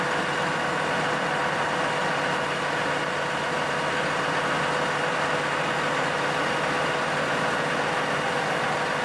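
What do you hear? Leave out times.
Dodge 5500 work truck's engine idling steadily while its Versalift aerial boom is worked from the lower controls: a constant engine hum with a fixed steady whine over it.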